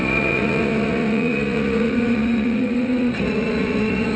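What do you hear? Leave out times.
Race car engine heard from inside the cockpit under hard acceleration, its note climbing slowly, with two upshifts where the pitch drops suddenly.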